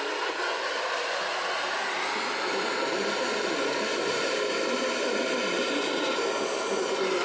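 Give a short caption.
Portable full-band radio receiver's loudspeaker hissing with steady FM static, tuned near 91.6 MHz to a signal too weak to carry a station clearly.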